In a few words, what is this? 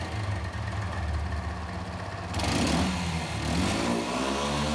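ATV engine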